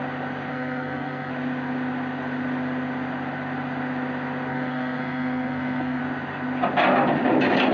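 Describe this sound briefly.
A small car ferry's engines running with a steady, multi-pitched droning hum as it pulls away from the slipway, with a few faint knocks.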